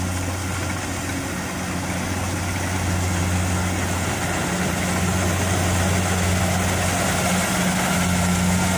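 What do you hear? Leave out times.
Kubota DC-70 Plus combine harvester's diesel engine running steadily as the machine cuts rice, growing louder as it comes closer.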